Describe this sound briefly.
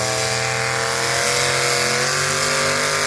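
Small-block V8 of a 4x4 pull truck at full throttle, dragging a weight-transfer sled. The engine is held at high revs, its pitch climbing slightly.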